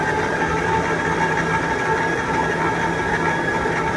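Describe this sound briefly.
Electric stand mixer motor running with its dough hook kneading bread dough, a steady whine over the churning.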